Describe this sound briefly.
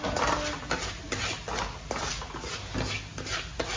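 Wooden spatula stirring and scraping pieces of meat and minced garlic around a metal frying pan, in quick irregular strokes with knocks against the pan, over a light sizzle of frying.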